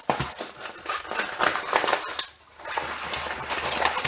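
A rolled diamond painting canvas being turned and unrolled by hand: rustling and crinkling with many small scrapes and clicks, easing off briefly midway.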